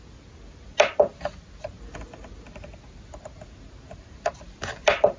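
Button presses on the SMC4-4-16A16B CNC motion controller's keypad: a pair of sharp clicks about half a second in and another pair near the end, with faint ticks between.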